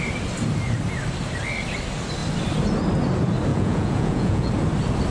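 Heavy rain falling on trees, a steady dense hiss over a low rumble. A few short bird chirps sound in the first half.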